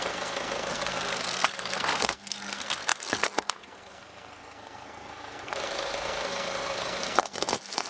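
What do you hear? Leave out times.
A car engine running at idle while the car's tyre rolls over and crushes plastic toys and other objects, giving several clusters of sharp cracks and snaps. The engine sound changes abruptly in level a few times between short takes.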